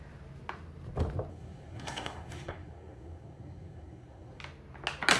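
Hard clear plastic packaging and a cardboard box being handled as a camera tray is slid out. It makes a series of short rustles and clicks, the loudest near the end.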